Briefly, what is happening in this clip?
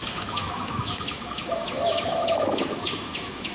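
Birds calling outdoors.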